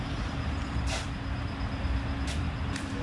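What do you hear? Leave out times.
Steady low mechanical rumble with a constant hum, like an engine or machinery running, with a few light clicks scattered through it.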